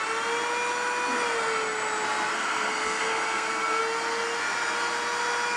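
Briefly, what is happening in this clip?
Shop-vac running steadily: a continuous motor whine over rushing air, its pitch wavering slightly now and then.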